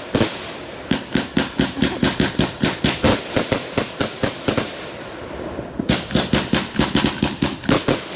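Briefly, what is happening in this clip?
Aerial fireworks firing in rapid volleys.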